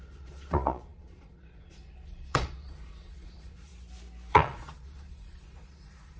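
Three separate knocks on a hard kitchen surface, about two seconds apart, the last the loudest, like utensils or dishes being set down, over a steady low hum.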